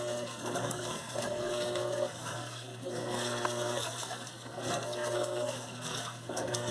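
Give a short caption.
Electrolux LT15F top-loading washing machine agitating a load: water sloshing and churning around the agitator over a steady motor hum. The motor tone pulses on and off in a regular rhythm as the agitator swings back and forth.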